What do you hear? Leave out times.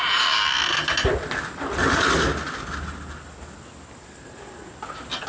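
A door being moved.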